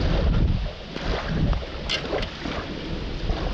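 Wind buffeting an action camera's microphone in an uneven low rumble, with a sharp click about one and a half seconds in and a smaller one just after.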